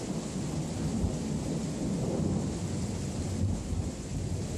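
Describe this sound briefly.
Rain falling steadily through a thunderstorm, with thunder rumbling underneath.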